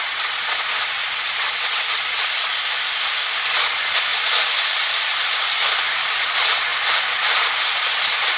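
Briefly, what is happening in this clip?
Handheld gas torch burning with a steady hiss, its flame played on a bend in thick steel angle to heat it.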